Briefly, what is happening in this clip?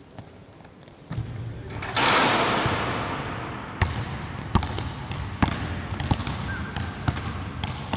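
Basketballs bouncing on a hardwood gym floor, many quick knocks with sneakers squeaking, echoing in a large hall.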